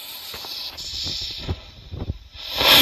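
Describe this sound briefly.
A few sharp clicks.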